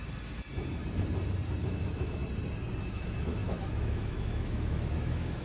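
City bus in motion, heard from inside the passenger cabin: a loud, steady low rumble of engine and road noise.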